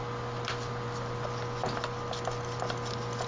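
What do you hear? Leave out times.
Irregular light clicks and taps of a screwdriver and small metal parts against a disassembled Autolite 1100 carburetor body and a plastic parts tray as the float bowl top screws are backed out, with a quick flurry of clicks late on. A steady low hum runs underneath.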